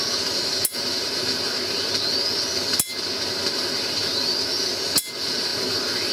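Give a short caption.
A repeating high-voltage capacitor discharge: a whine rising in pitch as the capacitor charges.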